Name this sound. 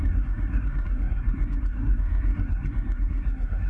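aircraft engine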